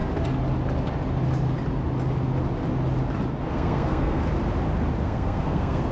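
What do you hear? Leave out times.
Busy railway station ambience: a steady low hum from trains standing at the platform under the general noise of passengers moving about.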